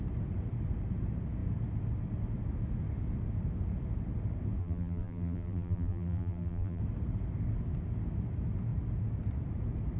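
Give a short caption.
Steady low rumble of engine and airflow noise heard inside the cabin of an Airbus A340-600 on approach to land, from its four Rolls-Royce Trent 500 turbofans and the air rushing past the fuselage.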